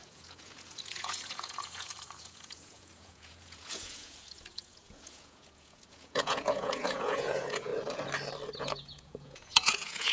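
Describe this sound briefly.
Rose-petal liquid dripping and pouring in short separate spells into a clay bowl as the petals are squeezed and a metal ladle works the liquid.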